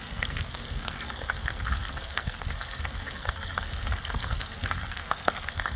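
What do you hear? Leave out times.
Flour-coated eel bones deep-frying in hot oil in a frying pan.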